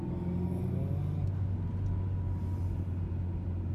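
Lada Vesta's 1.6-litre engine running as the car drives, heard from inside the cabin. It is a steady, low engine note, with a faint higher whine that rises a little in the first second.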